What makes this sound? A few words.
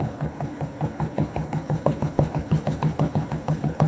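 finger taps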